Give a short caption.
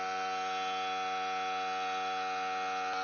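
Woodworking tools in a string of short workshop clips.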